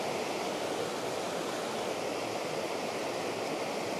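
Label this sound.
river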